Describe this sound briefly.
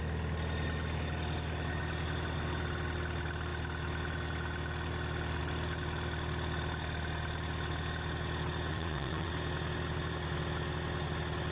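Vintage tractor engine running steadily under load, driving a threshing machine by a long flat belt; the thresher adds steady higher-pitched machine tones over the low engine drone.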